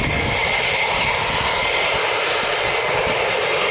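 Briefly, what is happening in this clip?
F-16 fighter jet engines running at high power for takeoff: a steady jet roar with a high turbine whine and irregular low rumbles.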